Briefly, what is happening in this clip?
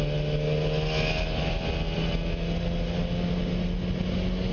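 Mazda RX-7 FD3S's twin-turbo 13B rotary engine heard from inside the cabin under hard acceleration on track.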